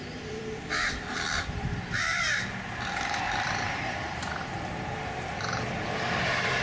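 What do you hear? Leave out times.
American crow cawing.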